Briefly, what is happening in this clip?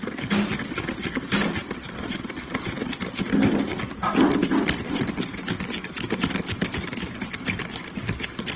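Plastic spoon stirring salt into vinegar in a clear plastic cup: a rapid, irregular scraping and clicking of the spoon and undissolved salt grains against the cup's sides and bottom.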